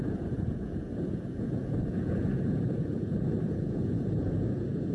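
Audience in a hall applauding and cheering, heard as a dense, steady low rumble.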